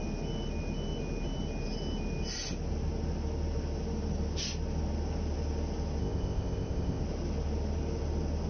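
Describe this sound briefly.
Crawler crane's diesel engine running steadily under load as it holds a lattice boom section on the hook.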